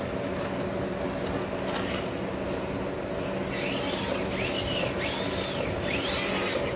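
Axial SCX24 micro rock crawler's small electric motor and gear train whirring steadily as it drives. In the second half come four short high whines, each rising and falling, as the throttle is worked.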